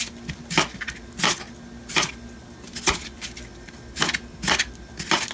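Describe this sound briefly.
Kitchen knife slicing thin rounds off small red potatoes, each stroke ending in a sharp tap on the cutting board: about a dozen separate cuts at an unhurried pace.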